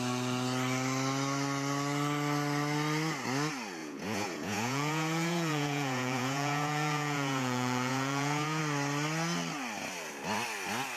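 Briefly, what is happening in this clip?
Two-stroke chainsaw running at high revs while cutting through ice, its engine pitch dropping and climbing back several times.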